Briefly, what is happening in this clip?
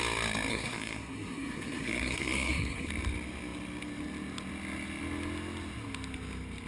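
Can-Am Outlander ATV engine running hard under race load, its pitch rising and falling as the throttle is worked.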